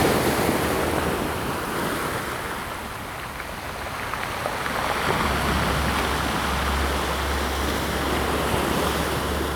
sound of the waves
Zoom H2n MS+XY +Sptial Audio